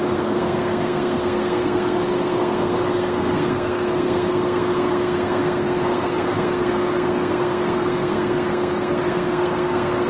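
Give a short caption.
Class 37 diesel-electric locomotive 37905 (Ruston engine) running along the line, heard from the cab as a steady rumble and hiss with a constant hum.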